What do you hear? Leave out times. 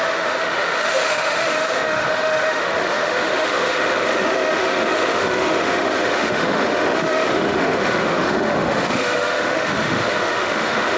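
Tigercat LH855D tracked harvester running steadily under load, its engine and hydraulics holding a constant hum as the Ponsse H8 HD harvester head feeds and delimbs a log.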